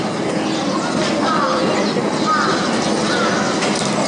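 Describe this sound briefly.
A few short bird calls, rising and falling, over steady outdoor background noise.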